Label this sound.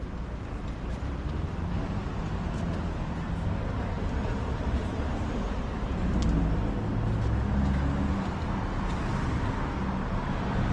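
traffic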